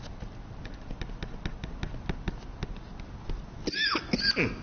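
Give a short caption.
Stylus tapping and scratching on a tablet screen while writing, over a steady low room hum, with several short sounds that fall quickly in pitch.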